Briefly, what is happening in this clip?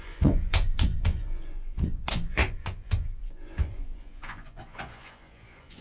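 Hands wedging a block of pottery clay on a work table.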